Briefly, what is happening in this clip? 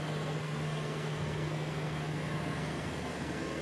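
A standing train's engine idling: a steady low hum that holds one pitch throughout, over a constant wash of background noise.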